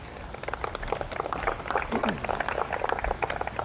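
Audience applauding: a patter of many hands clapping that builds a little after the start and carries on steadily.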